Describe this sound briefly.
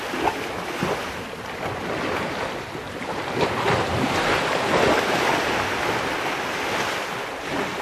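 Small sea waves washing onto a beach.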